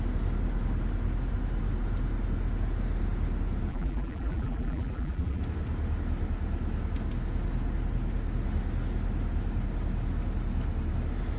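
Car engine idling steadily, heard from inside the cabin as a low rumble, with a few faint clicks as the navigation unit's buttons are pressed.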